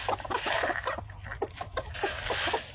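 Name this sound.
chicken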